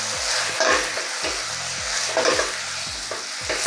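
Cubes of chicken breast frying in olive oil with a steady sizzle. A wooden spatula stirs them and scrapes the pan three times.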